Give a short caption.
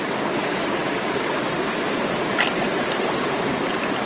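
Shallow stream rushing steadily over rocks, with a few light clicks here and there.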